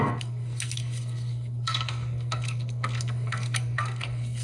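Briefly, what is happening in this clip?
Metal hand tools clinking and knocking against engine-bay fittings, with a ratchet and wrench at work: scattered sharp clanks and a run of smaller clicks, over a steady low hum.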